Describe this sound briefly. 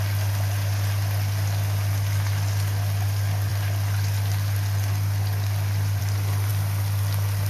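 Lamb liver with onion and tomato sizzling steadily in oil in a frying pan.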